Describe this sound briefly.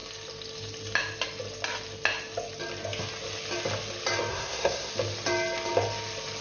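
Sliced onions sizzling in hot cooking oil in a non-stick pot while a metal spoon stirs them, clinking and scraping against the pot. Many of the taps leave a short ring.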